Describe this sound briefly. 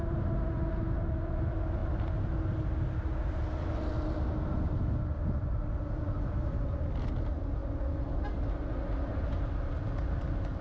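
Wind and road noise on a bicycle ride in the rain, a heavy, unsteady rumble.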